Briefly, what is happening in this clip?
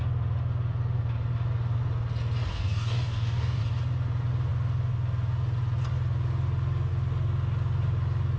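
A motor vehicle's engine running steadily while under way, a loud low drone with a few short knocks and rattles.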